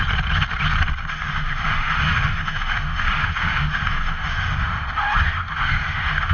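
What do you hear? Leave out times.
Team Redcat MT-8E 1:8 brushless RC monster truck running, heard from its onboard camera: a whine from the motor and drivetrain that slides up and down with the throttle over a heavy rumble of tyres and chassis on snow and asphalt.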